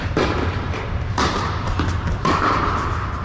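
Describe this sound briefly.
Tennis ball being struck by Yonex rackets and bouncing on an indoor hard court during a rally.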